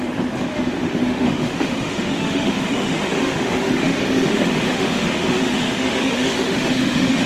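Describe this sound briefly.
Passenger coaches rolling on the rails behind a departing ČD class 242 electric locomotive, wheels clicking over rail joints, fading as the train pulls away.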